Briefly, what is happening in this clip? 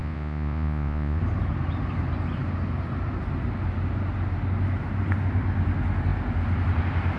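Steady outdoor ambience: a low rumble under an even hiss, with no distinct events.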